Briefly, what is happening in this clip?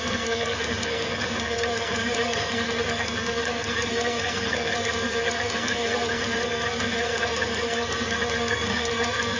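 Stand mixer running steadily at speed, its wire whisk beating egg yolks and sugar for castella batter toward the ribbon stage.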